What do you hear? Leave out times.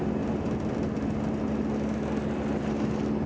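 Airbus A318 jet engines at takeoff thrust, heard from inside the cabin over the wing: a steady hum with a constant low tone.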